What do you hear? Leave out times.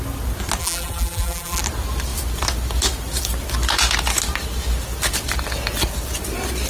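Scattered plastic clicks and rubbing from the orange plastic belt strap of a Kamen Rider Ghost Driver toy being handled and adjusted.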